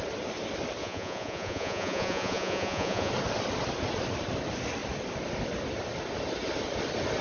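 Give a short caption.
Sea surf breaking and crashing over rocks: a continuous rush of foaming water that swells and eases with each incoming wave.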